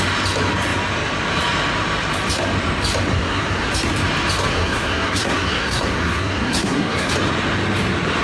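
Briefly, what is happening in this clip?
Automatic bottle capping machine and conveyor running.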